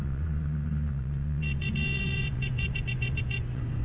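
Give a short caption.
Motorcycle engine running steadily at road speed, heard from on board the bike.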